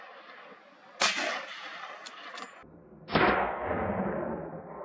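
Two gunshots about two seconds apart, fired at a running wild boar. The first is a sharp crack; the second is duller and its echo dies away over about a second.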